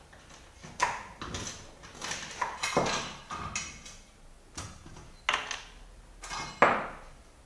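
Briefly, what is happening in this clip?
Irregular knocks and clicks as an office chair's five-star base and gas-lift column are handled and worked on, a few of them with a short metallic ring.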